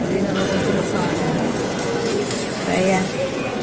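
Indistinct voices of people talking around the camera, a steady background chatter with no single clear speaker.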